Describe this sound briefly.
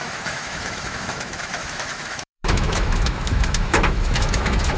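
Heavy hail and rain storm: a steady hiss of downpour.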